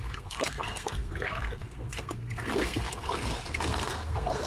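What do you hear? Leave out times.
Shallow sea water splashing and sloshing as a crab trap is worked by hand, under a steady low rumble.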